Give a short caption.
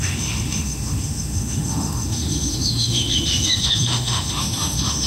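Insects trilling steadily in a fast, even pulse.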